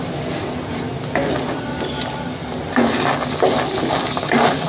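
Wooden spatula stirring semolina halwa in a metal kadhai, giving a few scrapes and light knocks against the pan over a faint steady sizzle as the semolina soaks up milk and water on low heat.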